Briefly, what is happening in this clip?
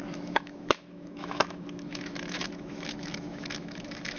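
Handling noise.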